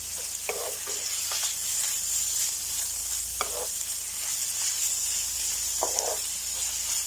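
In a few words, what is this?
frying pan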